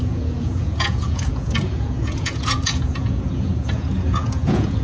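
Scattered small metallic clicks and clinks as gloved hands work on the exposed rocker gear and valve-cover gasket of a diesel engine's cylinder head, over a steady low hum.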